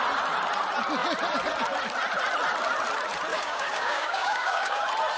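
A large studio audience laughing loudly together, many voices at once, in reaction to a stand-up comedy punchline.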